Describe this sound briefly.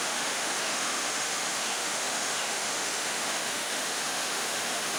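Heavy rain pouring steadily onto leaves and muddy ground: a dense, unbroken hiss.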